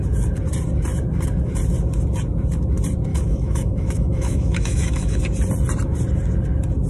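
Steady low rumble inside a car cabin, with faint rubbing and a few light clicks, most noticeable about four and a half seconds in.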